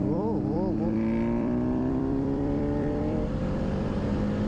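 Motorcycle engine blipped a few times, then pulling with its pitch climbing slowly as the bike accelerates.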